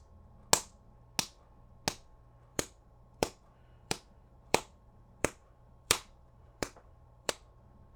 Sound effects > Human sounds and actions
FGHTImpt-Blue Snowball Microphone, CU Smacks, Hand Nicholas Judy TDC
Blue-brand, Blue-Snowball, fight, foley, hand, smacks